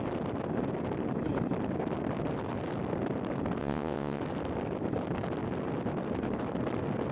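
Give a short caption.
Steady rush of wind on the microphone at the open window of a moving train, mixed with the train's even running rumble.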